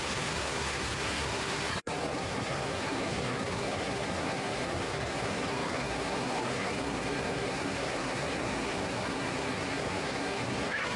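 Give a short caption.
Steady rush of a small waterfall spilling over a rock face.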